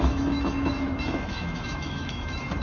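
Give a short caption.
Distant diesel freight locomotive horn, sounded in several long blasts as the train approaches, over a steady low rumble.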